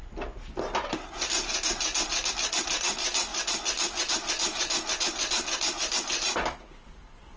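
Coffee beans rattling and sliding in a glass-lidded saucepan as it is shaken briskly over a gas burner during pan roasting, mid-roast before first crack, in a fast even rhythm. It stops with a knock near the end as the pan is set back down.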